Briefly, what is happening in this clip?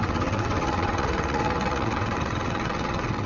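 Tractor engine running steadily with a trolley hitched on.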